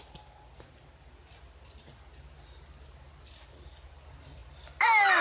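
A steady high insect drone, cricket-like, runs through a quiet stretch. About five seconds in, dogs break into loud yelping cries whose pitch swoops up and down.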